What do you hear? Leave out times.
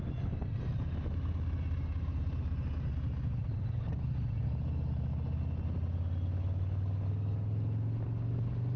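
Harley-Davidson touring motorcycle's V-twin engine running steadily.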